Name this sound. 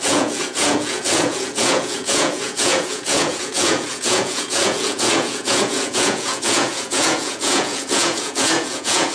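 hand saw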